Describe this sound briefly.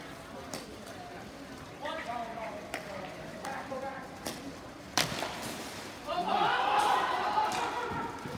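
Ball hockey play: players' voices shouting and calling across the rink, broken by sharp cracks of sticks hitting the ball and each other.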